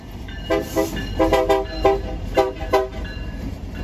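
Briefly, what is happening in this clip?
BNSF GP60M diesel locomotive sounding its multi-note air horn in a string of blasts.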